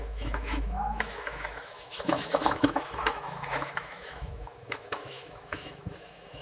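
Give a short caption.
Hands crumbling and crushing soft, wet sand-cement chunks in shallow water, making irregular gritty crunching and crackling with scattered sharper crunches.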